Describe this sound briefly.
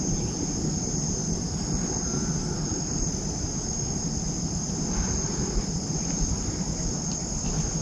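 Steady chorus of insects in the surrounding vegetation: a continuous high, unbroken buzz that holds at the same pitch throughout, faint under a low background hush.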